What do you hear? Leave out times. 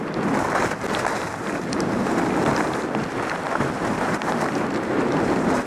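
Wind rushing over a helmet-mounted camera's microphone while skiing downhill, mixed with skis hissing and scraping on packed snow.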